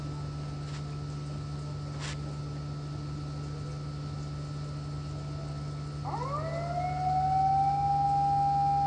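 Disaster-prevention wireless siren sounding a test over outdoor loudspeakers. About six and a half seconds in it winds up, rising in pitch, then holds one steady tone, with echoing copies of the rise trailing behind.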